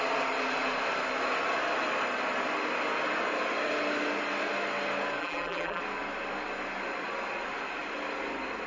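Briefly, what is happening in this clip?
Pedal-powered blower of a Sutcliffe Speakman air filtration unit running as it is pedalled.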